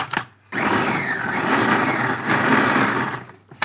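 Tefal food processor run in one pulse of about three seconds, its blade mixing crumbly biscuit dough with a little water. It starts a little under a second in and cuts off shortly before the end.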